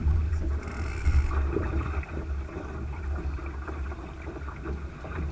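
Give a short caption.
A Thistle sailing dinghy under sail: wind buffeting the microphone with a steady low rumble over the wash of water along the hull.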